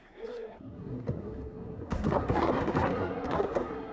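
Eight-wheel skateboard rolling on a concrete floor with a low rumble, then clattering with a run of sharp knocks in the second half as it hits the stair steps.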